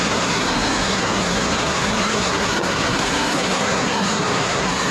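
Steady rushing of river water, an even hiss with no rhythm, with one faint tick about three seconds in.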